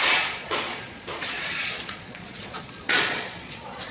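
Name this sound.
footsteps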